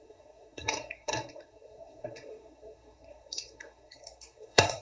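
Close-up wet chewing and mouth sounds of someone eating apple pie off a metal spoon, broken by a few short clicks and knocks. The loudest knock comes near the end.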